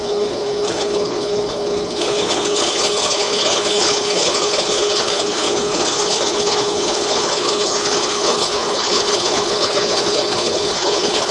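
A woodworking power tool running steadily with a constant hum while it works wood.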